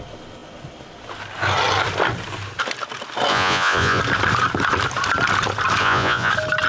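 A mesh bag of split firewood rustling and scraping as it is handled and set down, with pieces of wood knocking and clattering together, starting about a second in.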